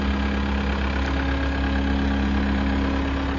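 Caterpillar 236D skid steer loader's diesel engine idling steadily while the machine stands still, an even low drone with a steady throb.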